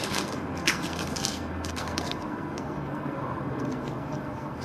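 A stack of 2020 Stars & Stripes baseball cards being thumbed through, cards flicking and sliding against each other. There are a few crisp flicks in the first second and a half, then only light handling.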